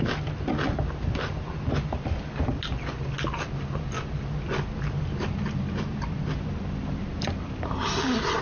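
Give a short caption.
A person eating crunchy pickled cucumber and sour green mango dipped in chili sauce, close to the microphone: about four loud crunching bites, with chewing between them.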